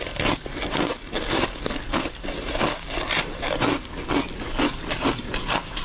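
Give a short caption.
Ice being bitten and chewed close to the microphone.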